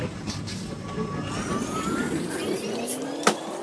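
Supermarket background noise with a low rumble, then a slowly rising whine from about three seconds in and one sharp click.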